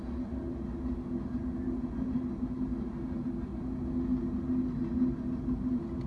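BNSF manifest freight train rolling past: a steady low rumble with a steady droning hum.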